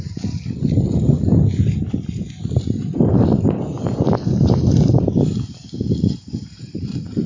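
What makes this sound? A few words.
sickle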